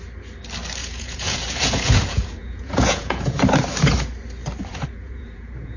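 Plastic bag and paper packaging crinkling and rustling as hands rummage inside a cardboard shipping box, with a few sharp clicks among the rustling. It starts about half a second in and stops about four and a half seconds in.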